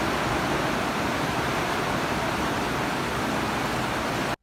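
Heavy rain pouring down, a dense steady hiss that cuts off abruptly just before the end.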